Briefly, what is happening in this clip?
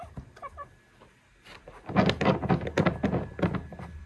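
An animal calling.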